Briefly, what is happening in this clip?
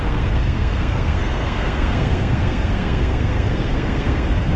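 Strong wind buffeting the microphone as a loud, steady, rumbling rush, with ocean surf washing behind it.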